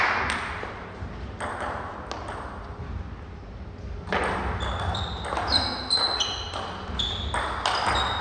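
Table tennis ball in play: sharp clicks of the celluloid ball off rackets and table, a few near the start and then a fast rally of clicks from about four seconds in, with short high squeaks during the rally.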